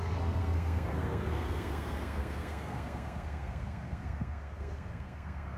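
Steady low engine rumble, loudest in the first second and easing off slightly after.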